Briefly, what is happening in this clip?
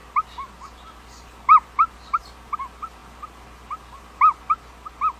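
Ostrich chick calling from inside its pipped egg.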